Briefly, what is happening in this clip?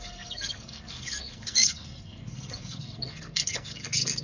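Fischer's lovebirds calling with sharp, high-pitched chirps in short bursts, several times over.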